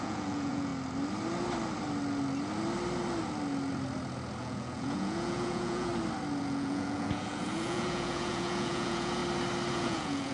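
Eicher 650 tractor's diesel engine labouring as it climbs a heap of loose earth, its pitch rising and falling several times as the throttle is worked, then held high for a couple of seconds past the middle before dropping near the end.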